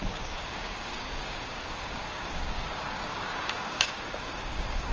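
Steady wind noise buffeting the microphone, with rustling. About four seconds in, a single sharp click as the action of the Kral Puncher NP-02 .177 PCP air rifle is worked while loading.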